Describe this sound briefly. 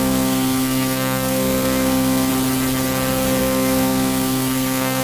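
Steady electrical hum of several fixed tones with hiss over it, on a VHS-style tape recording.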